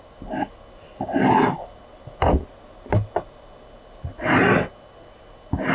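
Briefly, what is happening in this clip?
Graphite pencil drawing long lines on paper.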